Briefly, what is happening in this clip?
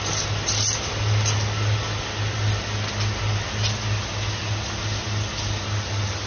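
Footsteps through grass and fallen leaves on a woodland path.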